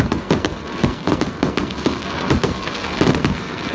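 Fireworks going off: a rapid, uneven string of bangs and pops, several a second.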